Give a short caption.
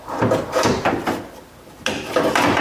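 Steel power window regulator and motor assembly being worked into a truck door's inner panel: irregular clunks and scraping of metal against the door's sheet metal.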